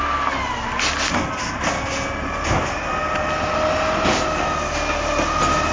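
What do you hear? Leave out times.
Garbage truck running with a high-pitched whine that holds steady.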